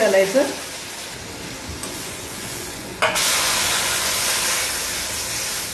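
Hot jaggery water hitting roasted rice semolina in a hot steel kadhai, sizzling and steaming as a wooden spatula stirs it. The sizzle jumps suddenly louder a little past halfway.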